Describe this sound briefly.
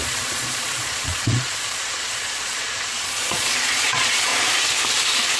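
Pork belly cubes sizzling in hot oil with onion, garlic and ginger as they start to fry, stirred with a wooden spoon.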